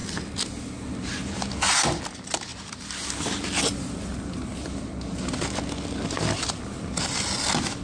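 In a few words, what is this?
snow shovel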